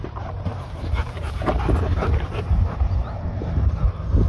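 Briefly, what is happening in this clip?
Dogs panting.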